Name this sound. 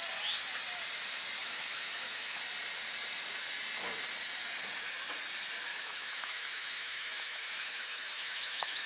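steam locomotive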